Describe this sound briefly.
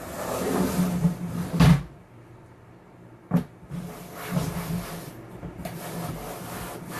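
Cloth wiping and rubbing inside a large plastic litter box, with hollow knocks of the plastic tub.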